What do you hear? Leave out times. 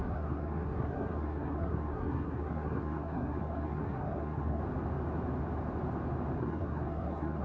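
Steady airliner cabin noise in flight: a low, even drone of the wing-mounted jet engines and rushing airflow, heard from a window seat beside the engine.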